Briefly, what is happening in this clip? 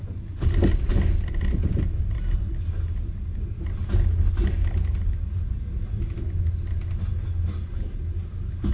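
Moving passenger train heard from inside the carriage: a steady low rumble from the running gear, with irregular clicks and knocks from the wheels on the rails.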